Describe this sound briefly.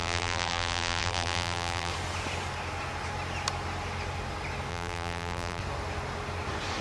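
Steady mechanical drone with a constant low hum and a faint steady high tone, under a hiss that swells and eases a couple of times.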